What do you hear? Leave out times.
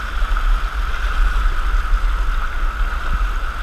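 A canoe running fast water.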